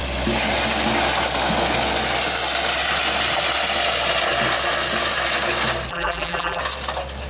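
Kubota L5018 diesel tractor running under load with a KRX193 rotary tiller churning dry soil: a steady low engine drone under a dense, gritty clatter of tiller blades and flung dirt. It eases off a little about five and a half seconds in as the tractor pulls away.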